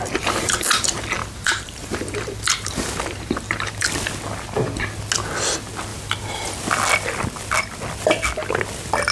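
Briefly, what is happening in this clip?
Close-miked eating mouth sounds: wet lip smacks, sucking and chewing clicks, coming irregularly, as fingers are licked clean of soup.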